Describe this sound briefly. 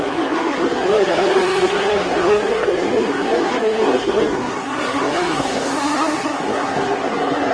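A pack of Mod Lite dirt-track race cars running laps together, several engine notes overlapping and steady in loudness. Their pitches keep dipping and climbing again as the cars go through the turns.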